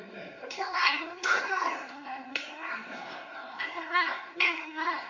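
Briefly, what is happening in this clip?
Young children's voices chanting together while a clap is passed palm to palm around a circle.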